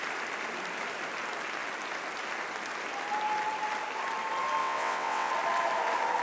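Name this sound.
applause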